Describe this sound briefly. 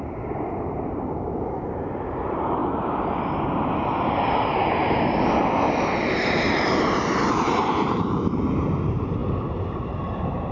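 Military jet aircraft passing.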